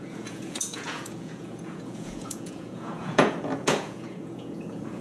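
A few light clinks and knocks of kitchenware as a bowl of ginger, star anise and green onion is tipped into a pot and the bowl set down, the strongest two a little past the middle.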